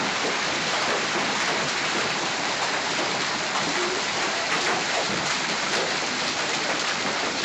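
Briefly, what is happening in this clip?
Heavy hailstorm with driving rain: a dense, steady hiss of falling rain broken by many sharp cracks of large hailstones striking the ground and the porch roof.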